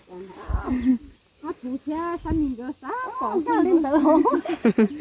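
People talking, in a language the recogniser did not transcribe, with two brief low thumps about a half and two and a half seconds in.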